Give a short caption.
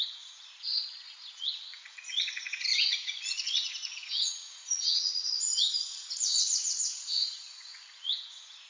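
Songbirds chirping and singing.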